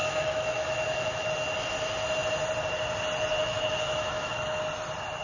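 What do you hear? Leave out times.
Embraer regional jet's turbofan engines running at taxi power: a steady rush of engine noise with a high, held whine.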